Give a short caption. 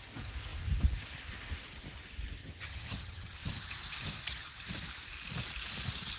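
Bundle of pine branches dragged over snow, a swishing scrape with irregular crunching footsteps in the snow.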